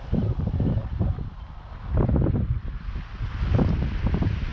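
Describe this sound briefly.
Wind buffeting the microphone in uneven gusts, over waves washing onto a sand beach.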